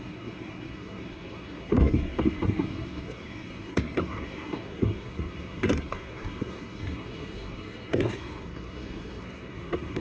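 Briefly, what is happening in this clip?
Sliced zucchini and yellow squash cooking in a frying pan on a stovetop, over a steady low hum, with a dozen or so scattered clicks and knocks of the pan and utensils.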